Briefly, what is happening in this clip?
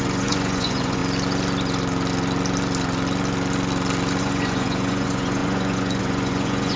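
Miniature DIY electric water pump switched on and running with a steady motor hum, water pouring from its tube.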